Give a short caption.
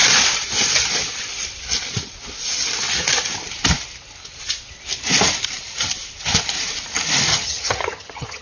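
Dry bamboo leaves rustling and crunching under a person moving and working on the forest floor, in irregular bursts with a few dull knocks.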